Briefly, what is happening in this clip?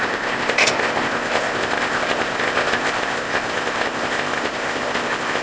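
Heavy rain falling on a small van's roof and windshield, heard from inside the cabin as a steady hiss.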